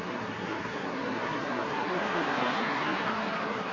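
Road traffic: a passing vehicle's tyre and engine noise, an even rush that swells and then eases off.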